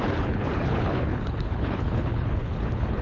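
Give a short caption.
Steady, loud wind buffeting a moving bike-mounted camera's microphone, over the rumble and crunch of a knobby bicycle tyre rolling fast on a dirt trail.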